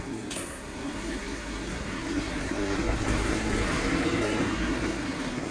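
Banarasi silk saree rustling and swishing as it is draped over the shoulders and body, louder in the middle, over a faint steady low hum.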